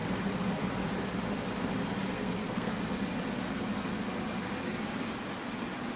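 Steady whirring hum of the cooling equipment on a running CO2 laser tube test rig, like fans and a water pump running, with an even hiss over a low hum.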